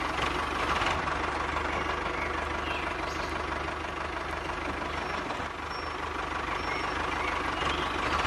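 Remote-control toy tractor running, a steady engine-like drone.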